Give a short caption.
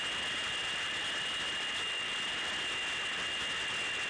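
450-size radio-controlled model helicopter heard up close from on board, running at steady flight speed: a loud, steady high whine over constant rotor noise.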